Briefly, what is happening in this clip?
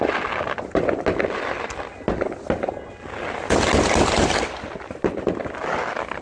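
Fireworks going off.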